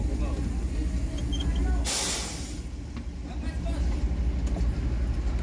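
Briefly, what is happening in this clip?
Passenger bus heard from inside the cabin.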